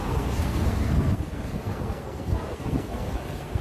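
Wind buffeting a phone's microphone in uneven gusts, over the steady noise of city street traffic.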